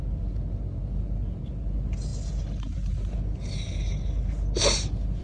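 Steady low rumble of room noise, with a whiteboard marker scratching and squeaking across the board in short strokes about two and four seconds in.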